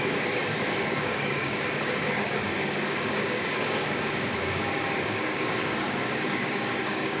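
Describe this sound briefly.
Metalworking machine running steadily, a continuous motor noise with faint steady tones.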